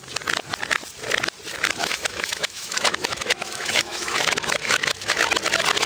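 Aluminium drink cans clattering down stone steps: a fast, irregular run of sharp metallic knocks and rattles that grows denser and louder toward the end.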